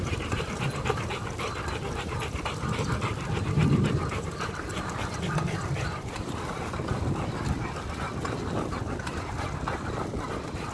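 A German Shepherd panting in a fast, steady rhythm as it runs beside a bicycle, over a steady low rumble from the moving bike.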